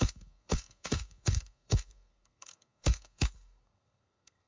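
Gas blowback airsoft pistol, the SAR9 GBB, firing seven sharp shots at point-blank range into a sight-guard shield. Five come about half a second apart, then after a pause two more, each a sharp crack with a short knock from the slide and the BB striking the shield.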